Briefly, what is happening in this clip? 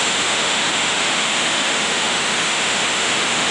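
Waterfall in full flow: water rushing and splashing down a rocky cascade as a steady, loud rush of noise.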